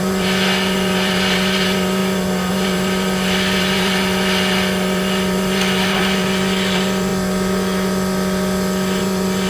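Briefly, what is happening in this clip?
Small airbrush compressor running with a steady hum.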